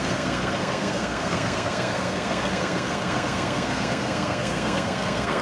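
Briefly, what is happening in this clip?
Truck-mounted road-surfacing machine running steadily as it lays asphalt: a continuous engine rumble with a steady whine from its machinery on top.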